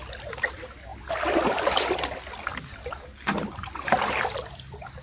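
Water sloshing and splashing as someone wades and moves a fishing net through shallow water: one longer swirl of splashing about a second in, then two shorter splashes.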